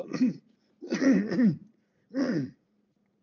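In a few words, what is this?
throat clearing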